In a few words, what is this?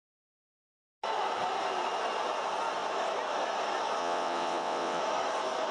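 crowd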